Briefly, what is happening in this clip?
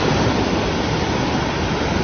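Small surf breaking and washing up onto a shelly beach, a steady rushing wash of water, with wind rumbling on the microphone.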